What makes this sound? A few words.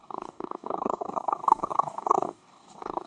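cat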